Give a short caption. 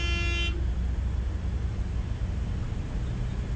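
Volvo B9R multi-axle coach's diesel engine and road noise droning steadily, heard from inside the bus.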